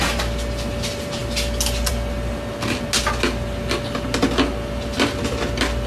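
Irregular small clicks and scrapes of a spoon and chips working in a bowl of freshly mashed guacamole, as it is stirred and dipped. A steady hum runs underneath.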